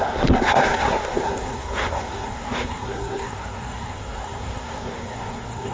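Muffled water sound picked up by a cheap camera held underwater in a creek. A sharp knock comes about half a second in, a few lighter knocks follow over the next two seconds, then a steady low wash.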